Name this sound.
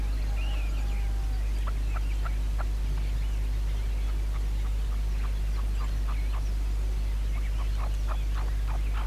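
partridge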